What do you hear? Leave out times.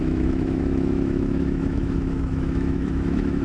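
KTM 1090 Adventure R's V-twin engine running under way as the motorcycle is ridden along a dirt road, its pitch rising and falling with throttle changes over a steady low rumble.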